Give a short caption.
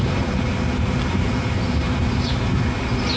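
Steady low outdoor rumble, with a few short, high bird chirps spread through it.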